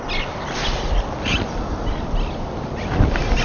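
2019 BMW X1's power tailgate opening under its motor after a press on the key fob, over outdoor rumble with a few short bird chirps.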